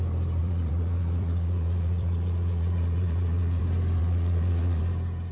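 Vehicle engine running at a steady pace while driving over rough field ground, a constant low drone with a rushing noise over it. It fades out near the end.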